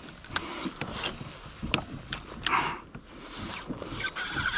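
Daiwa BG 3000 spinning reel being cranked to retrieve a lure, its whirring starting about four seconds in and coming in short stretches, after a few scattered knocks and clicks.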